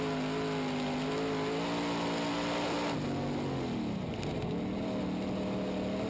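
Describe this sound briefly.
Super stock dirt race car's V8 engine at racing speed, heard from inside the cockpit.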